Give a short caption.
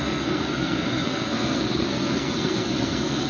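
Pakoras deep-frying in a large karahi of hot oil over its burner: a steady, even roaring hiss.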